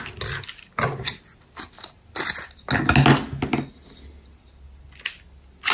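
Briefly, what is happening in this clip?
Hard plastic toys clicking and clattering in bursts: plastic surprise eggs and a plastic toy claw grabber being handled, with quiet gaps between bursts.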